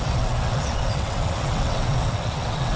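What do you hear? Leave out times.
Steady low rumble and hiss, with a few faint, high bird chirps.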